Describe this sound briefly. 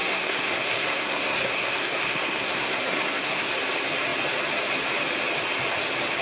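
Electric mixer running steadily at constant speed, its beaters whipping eggs, sugar and SP emulsifier into a foamy batter. It is a continuous motor whine with a strong high tone.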